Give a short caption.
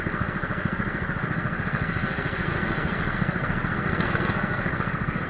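Go-kart engine running steadily as the kart drives round the track.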